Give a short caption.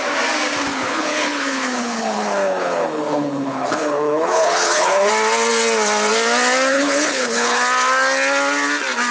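A race car's engine running hard at a hillclimb, its note falling and rising as it brakes and accelerates through a bend.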